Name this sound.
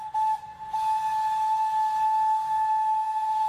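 train whistle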